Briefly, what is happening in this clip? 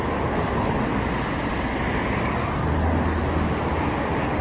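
Road traffic passing steadily.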